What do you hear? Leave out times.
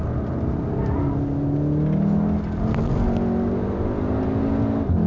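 Volkswagen Golf R's turbocharged 2.0-litre four-cylinder engine on track, running low in the revs through a slow corner.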